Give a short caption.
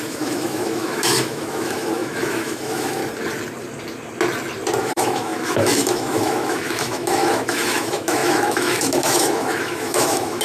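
Thick ground rice-and-almond milk paste pouring from a steel mixer-grinder jar into a pan of hot milk. Now and then the metal jar or spoon clinks sharply against the aluminium pan.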